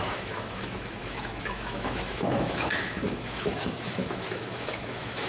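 Close-up eating sounds: chewing and mouth noises, with rustling of disposable plastic gloves while food is handled and peeled. A couple of sharper clicks come about two and a half to three seconds in.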